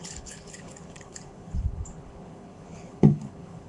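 Gritty mineral cactus substrate crumbling off a root ball under gloved fingers, with small stones ticking into a plastic tray during the first second or so. A dull thud follows a little before the middle, and a single sharp knock, the loudest sound, comes about three seconds in.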